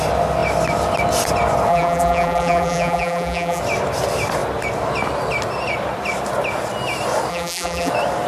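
A bird chirping over and over, three to four short chirps a second, fading out about six and a half seconds in. A few sharp clicks come just over half a second in, and a brief loud scuffing noise about seven and a half seconds in.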